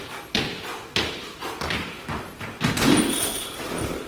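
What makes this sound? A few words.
footsteps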